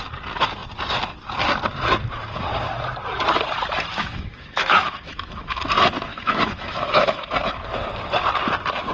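Digging in wet tidal-flat sand: irregular scraping strokes and sloshing as seawater wells up into the hole.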